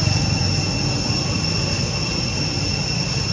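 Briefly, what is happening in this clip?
Steady, high-pitched drone of insects in a single held tone, over a continuous low rumble.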